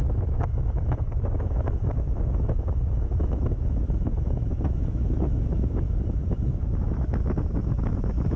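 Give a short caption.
Heavy wind buffeting on the microphone of a camera riding on a Harley-Davidson Road King, over the motorcycle's V-twin engine running at a steady cruise.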